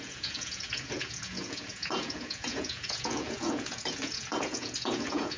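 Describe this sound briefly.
Sliced shallots and garlic sizzling in hot oil in a wok, a steady hiss, with a metal spatula scraping and clicking against the wok as they are stirred.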